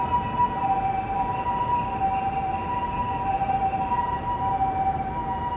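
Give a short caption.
Japanese ambulance siren sounding its two-tone 'pi-po' call, alternating steadily between a high and a low note.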